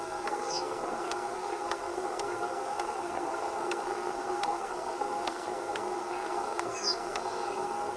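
A steady hum with faint scattered ticks. Twice, about half a second in and again near the end, a small bird gives a short, thin, high call that falls in pitch.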